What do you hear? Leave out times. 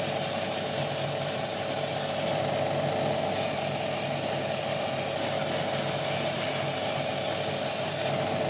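Steady hum of a small electric motor in a spray-painting setup.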